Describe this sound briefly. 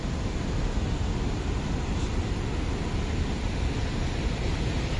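Athirappilly waterfall in heavy monsoon flow: a steady, even rush of falling water that does not let up.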